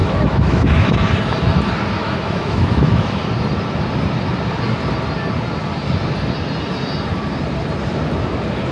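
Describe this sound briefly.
Jet airliner engines running on the airfield below, heard as a steady, continuous hum.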